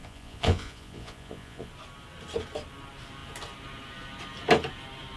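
Wooden drawer parts knocking and clicking as they are pressed together during flat-pack assembly: a few sharp knocks, about half a second in, around four and a half seconds in and near the end, with softer clicks between.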